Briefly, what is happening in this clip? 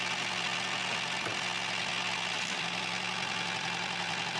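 Miniature DIY tractor model running.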